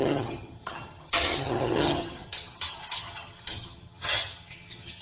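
Kitchen clatter: pots and utensils handled and set down, making a string of knocks and clinks over a steady low hum. The loudest knock comes about one and a half seconds in.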